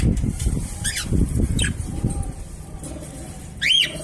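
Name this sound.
budgerigar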